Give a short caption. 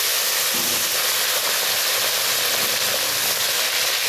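Pieces of Catla fish frying in hot mustard oil in a kadhai.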